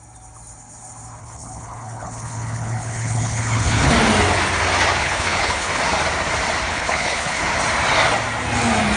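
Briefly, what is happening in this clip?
An Intercity 125 High Speed Train passes at speed. The low diesel hum of its Class 43 power car builds.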